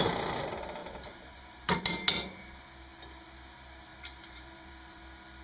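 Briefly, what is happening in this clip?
Metal parts being handled at a drill-press bench.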